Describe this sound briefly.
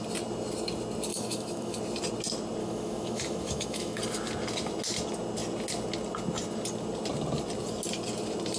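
Plastic parts of a Transformers Twin Twist action figure clicking and snapping irregularly as its joints are twisted and pieces pulled apart and fitted by hand, with a few sharper, louder snaps.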